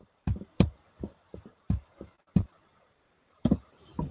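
Irregular sharp clicks and taps from a computer mouse and keyboard in use, about a dozen over a few seconds.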